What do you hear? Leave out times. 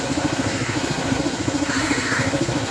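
A steady, engine-like mechanical hum, like a motor idling, with a few faint short calls in the background.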